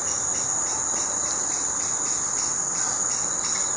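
A steady, high-pitched insect trill that continues without a break.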